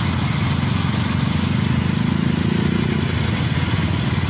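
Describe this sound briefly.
Diesel engine of an Inari crawler combine harvester running steadily as the machine drives on its tracks.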